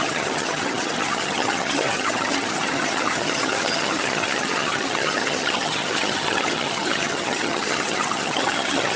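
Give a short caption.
Steady sound of running water, like a small trickling stream.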